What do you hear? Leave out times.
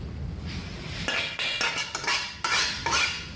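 Metal spoon scraping and clinking against a glass bowl as strawberry topping is scooped out onto a cake.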